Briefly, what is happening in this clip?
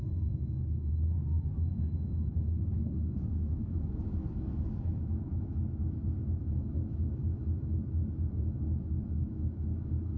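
Tram running along its track: a loud, steady low rumble.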